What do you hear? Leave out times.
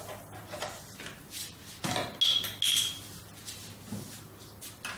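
Scattered light knocks and handling sounds.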